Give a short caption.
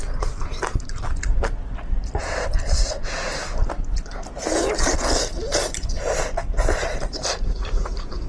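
Close-miked eating of rice noodles: repeated wet slurps as noodles are drawn into the mouth, with chewing between them.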